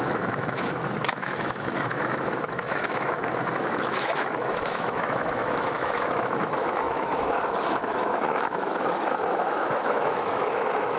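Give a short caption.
Skateboard wheels rolling steadily over rough concrete.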